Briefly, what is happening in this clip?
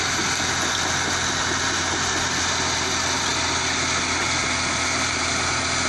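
Caterpillar D5M crawler dozer's diesel engine working steadily under load while it pushes into dead trees, with clattering tracks and crackling brush.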